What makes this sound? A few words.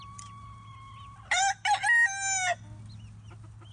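chicken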